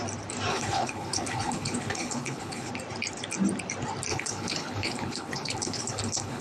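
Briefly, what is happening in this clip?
A cat chewing and licking soft mango chunks.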